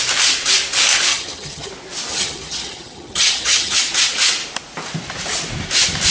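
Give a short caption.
Vinyl shampoo cape rustling and crinkling as it is handled, in quick repeated bursts that come in several clusters.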